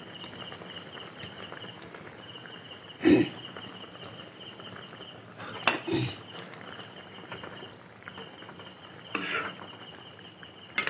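A spatula clanking against a wok of pork and elephant apple at the boil, about five separate knocks and scrapes spread over several seconds, over a faint steady bubbling.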